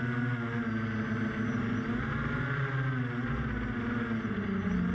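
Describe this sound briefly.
Quadcopter's electric motors and propellers whining, heard close from the onboard camera.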